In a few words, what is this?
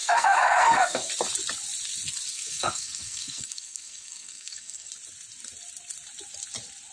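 chicken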